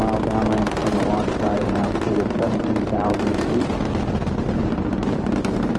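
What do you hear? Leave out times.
Space Shuttle launch noise: the solid rocket boosters and main engines giving a loud, steady rumble shot through with dense crackle as the stack climbs.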